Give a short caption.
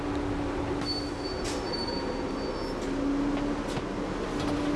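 New Flyer D60LFR articulated diesel bus (Cummins ISL9 engine, Allison B500R automatic transmission) heard from inside while driving: a steady engine hum under a drivetrain whine that rises and falls with speed.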